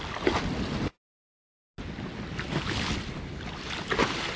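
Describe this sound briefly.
Shallow saltwater sloshing and splashing around wading legs, with wind buffeting the microphone.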